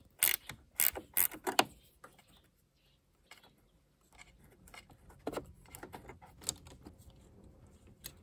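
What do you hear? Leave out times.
Hand tools clicking and clinking on metal parts under a car's bonnet.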